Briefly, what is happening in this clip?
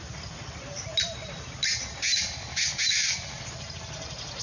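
Painted francolin calling.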